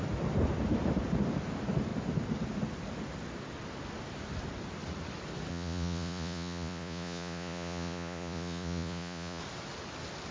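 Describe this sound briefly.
Thunderstorm: steady heavy rain with rolling thunder.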